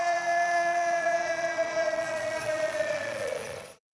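Ring announcer belting out the winner's name "Ev Ting", holding the last syllable as one long shouted note that sags slightly in pitch and falls away near the end before cutting off suddenly.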